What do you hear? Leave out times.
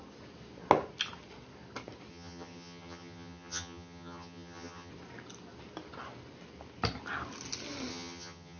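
Close-miked mouth sounds of a person chewing a bite of Brazilian sausage roll (enrolado de salsicha).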